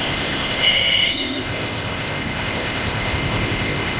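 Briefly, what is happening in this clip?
Heavy rain hissing steadily on a flooded road, with auto-rickshaws and motorbikes driving past close by through the water.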